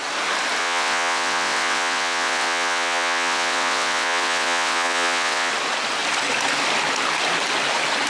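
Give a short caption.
Shallow stream running over rocks and stones: a steady rush of water.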